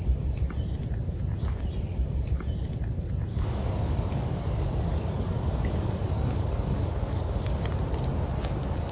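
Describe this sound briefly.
Crickets trilling steadily in one continuous high tone, over a low rumble.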